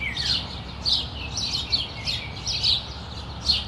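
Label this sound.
birds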